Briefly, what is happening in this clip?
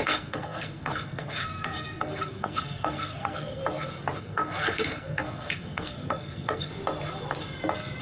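Wooden spatula stirring quinoa seeds as they dry-roast in a nonstick pan.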